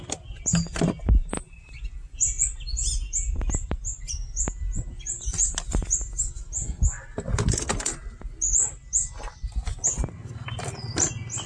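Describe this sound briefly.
Small birds chirping in quick, short, high notes again and again, over a low rumble with scattered clicks and knocks.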